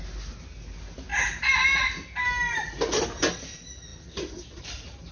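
A rooster crows once about a second in: a drawn-out call that falls in pitch at its end. A few sharp knocks follow.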